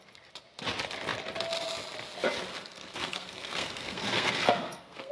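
Rustling, scraping handling noise from fingers rubbing over a phone and its microphone, starting about a second in, with scattered clicks.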